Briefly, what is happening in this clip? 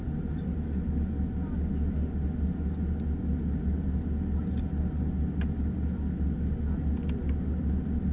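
Steady cabin noise inside a Boeing 787-9 as it taxis: a deep, even hum and rumble from the engines at taxi power and the air-conditioning, with faint scattered ticks.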